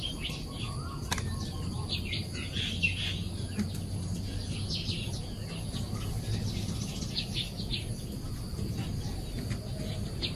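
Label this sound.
bird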